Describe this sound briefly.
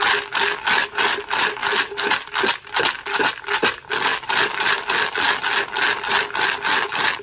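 Cast lead 9mm round-nose bullets rattling inside a capped PVC pipe as it is shaken back and forth, tumbling them in powder coat so that it clings to them.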